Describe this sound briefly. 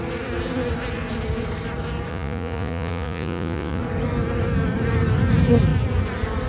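Steady hum of a honey bee swarm clustered on the ground as the bees begin marching into a hive box.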